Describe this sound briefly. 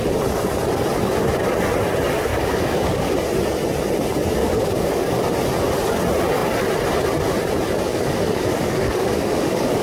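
Heavy surf breaking on a sandy beach, a steady rushing wash of waves, mixed with strong wind buffeting the microphone.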